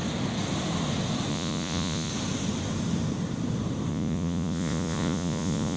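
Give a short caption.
Ocean surf breaking on a sand beach: a steady wash of waves.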